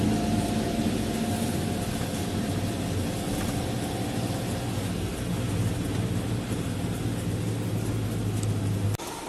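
Steady low drone of a running motor vehicle engine with road rumble, cutting off suddenly near the end.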